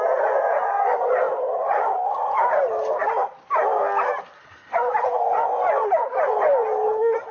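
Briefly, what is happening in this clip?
Several hounds baying and howling almost without pause, dogs holding a leopard at bay on a branch.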